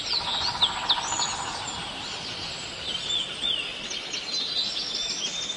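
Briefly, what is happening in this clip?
Wild birds chirping and twittering in the trees in repeated bursts of quick high calls, over a low outdoor background.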